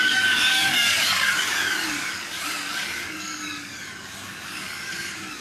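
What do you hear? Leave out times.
Electric 1/8-scale RC car, a Hobao Hyper VT with a brushless XERUN 2200kV motor on 6S, accelerating and running past on asphalt. Its motor whine rises and falls in pitch.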